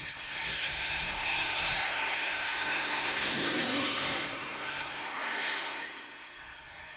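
2006 Arctic Cat Sno Pro 440 two-stroke snowmobile running at speed: its high engine note grows loud as it approaches, drops in pitch as it passes close about four seconds in, rises once more as it revs away, and fades near the end.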